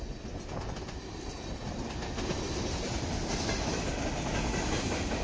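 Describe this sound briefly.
Mixed freight train cars rolling past a few metres away: a steady, loud rumble with the wheels clacking over the rail joints.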